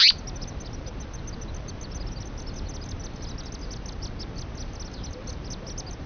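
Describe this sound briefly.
African paradise flycatcher nestlings begging at the nest.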